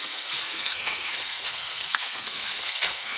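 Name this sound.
rain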